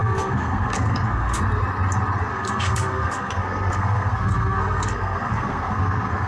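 Eating sounds of a flaky egg tart: scattered small clicks and crackles of pastry being picked apart, handled and chewed, with a quick cluster about two and a half seconds in, over a steady background hum.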